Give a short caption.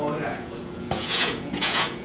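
Kitchen knife scraping chopped meat into a plastic mixing bowl.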